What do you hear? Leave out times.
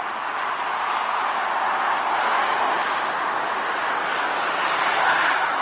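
Airbus A321neo's Pratt & Whitney PW1100G geared turbofans at approach power: a steady jet rush that swells as the airliner comes down toward the runway.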